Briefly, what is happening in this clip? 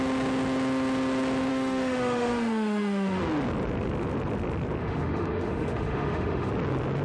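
Electric motor and propeller of a Maxi Swift flying wing running at steady cruise throttle, a steady hum heard from on board.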